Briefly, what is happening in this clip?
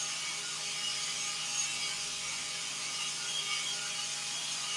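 Kenwood Cookeasy Platinum food processor's blade motor running steadily as a whine while blending roasted pepper with heat.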